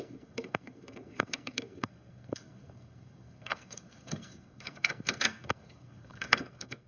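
Scattered sharp clicks and light taps, some in quick clusters, from hands handling a plastic work light against a truck's headlight housing.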